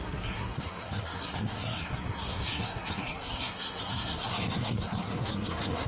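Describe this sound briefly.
Small songbirds chirping, with quick high notes and a rapid trill.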